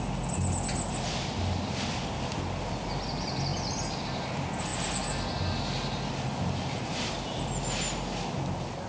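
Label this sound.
songbird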